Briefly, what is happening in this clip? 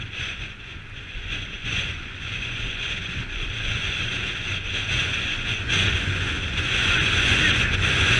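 Wind rushing over the microphone of a helmet-mounted camera while a mountain bike rolls along a rough dirt track, with scattered knocks and rattles from the bumps.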